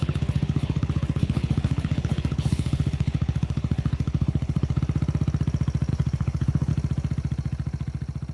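Kawasaki Z125 Pro's single-cylinder four-stroke engine idling steadily through an OVER Racing TT-Formula RS aftermarket muffler, an even, deep exhaust pulse. It fades out near the end.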